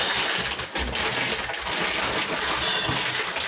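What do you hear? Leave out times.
Irregular rustling and handling noise as fabric brushes and shifts against a phone's microphone, with scattered soft ticks.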